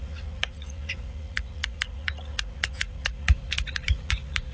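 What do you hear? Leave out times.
Typing on a smartphone touchscreen keyboard.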